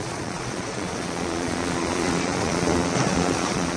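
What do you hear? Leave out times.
Ocean surf.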